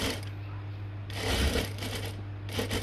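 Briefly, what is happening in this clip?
Sewing work.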